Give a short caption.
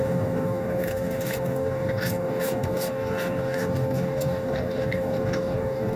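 A person chewing a bite of toasted egg-and-cheese sandwich close to the microphone.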